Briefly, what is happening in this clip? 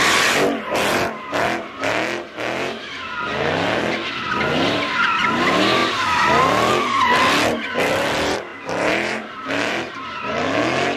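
Car drifting and doing donuts: the engine is revved up again and again while the tires squeal in a long, wavering screech.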